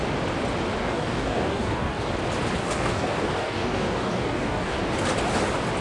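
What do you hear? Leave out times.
Steady rushing noise of fast-flowing river water mixed with wind on the microphone.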